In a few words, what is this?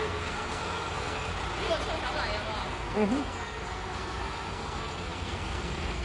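ambient noise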